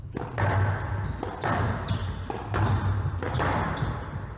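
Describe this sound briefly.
Squash rally: the ball is struck by the rackets and smacks off the walls of a glass-backed court in a hall.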